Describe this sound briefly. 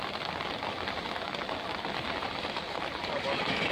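Steady rain, with many small ticks of raindrops hitting an umbrella close overhead.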